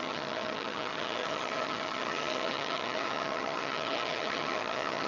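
Pratt & Whitney PW4000 turbofan on a Boeing 777-200ER running at idle: a steady whine on two held pitches over a broad rushing noise.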